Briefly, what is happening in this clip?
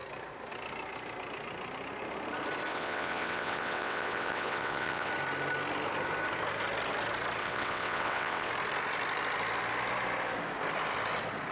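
UTB Universal 650 tractor's four-cylinder diesel engine running as the tractor drives along.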